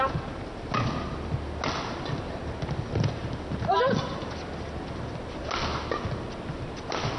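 Badminton racket strings hitting the shuttlecock in a fast doubles rally: about seven sharp hits, roughly one a second, with a couple of short squeaks between them.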